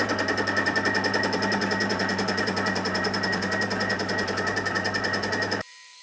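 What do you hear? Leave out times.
TOS milling machine running steadily with its cutter skimming the deck face of a Cummins 6.7 cylinder head.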